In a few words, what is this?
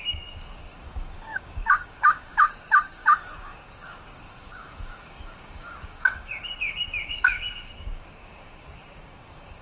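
turkey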